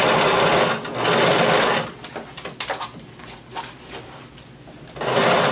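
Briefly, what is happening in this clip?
Electric domestic sewing machine stitching a seam through denim in stop-start runs as the seam nears a pin: three runs of sewing.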